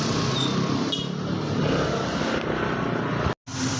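Motor vehicle engine running steadily with road noise on a narrow street. The sound drops out for a split second near the end.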